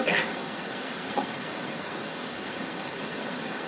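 A person coughing, two quick bursts right at the start, with a faint short sound about a second later; after that only the steady faint hiss of a quiet room.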